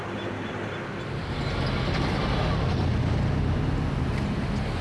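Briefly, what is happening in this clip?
Siemens SC-44 Charger diesel-electric locomotive approaching with its Cummins QSK95 diesel engine running as a steady low drone.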